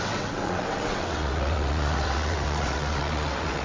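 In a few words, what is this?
vehicle engine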